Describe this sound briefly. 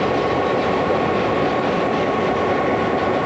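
EMD GP-9 diesel-electric locomotive idling at close range: its 16-cylinder 567 engine gives a steady, even drone with a constant high tone running through it.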